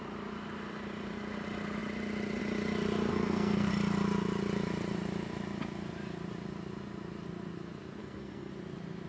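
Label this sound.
motor vehicle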